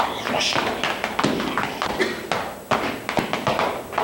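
A run of irregular light taps and knocks, with faint voices in the background.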